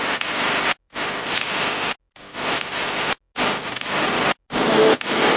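Hot oil sizzling as aloo samosas deep-fry in a pan: a steady hiss, broken by short gaps of silence about once a second.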